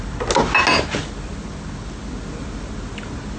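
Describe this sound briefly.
Plates, bowls and a spoon clinking and knocking as food is handled on a table, in a few scattered short strikes.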